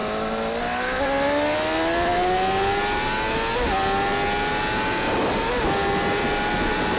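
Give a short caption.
Suzuki GSX-R sportbike's inline-four engine heard from the rider's seat at high speed, with wind rushing over the bike. The engine holds a steady note.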